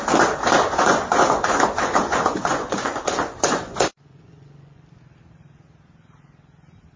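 A small group of people clapping, many quick overlapping hand claps, which cut off suddenly about three and a half seconds in; after that only a faint low hum remains.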